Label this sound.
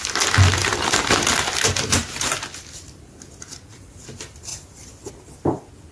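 plastic bag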